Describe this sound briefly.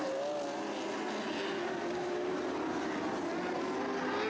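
Several Lightning Sprint cars (small winged dirt-track sprint cars) racing in a pack around a dirt oval. Their engines rise and fall in pitch over and over as they accelerate down the straights and lift for the turns, a continuous, loud overlapping engine note.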